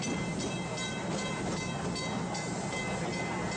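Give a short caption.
Steam train running, heard from an open passenger car.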